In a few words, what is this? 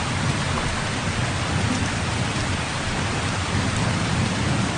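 thunderstorm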